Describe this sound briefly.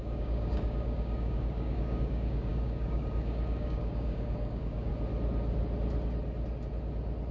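Cabin noise inside a MAN Lion's City 12C EfficientHybrid city bus under way: a steady low diesel-engine drone and road rumble. It eases off and picks up again several times.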